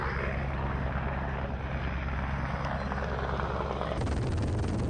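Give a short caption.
Helicopter flying, its rotor beating steadily with a low engine drone.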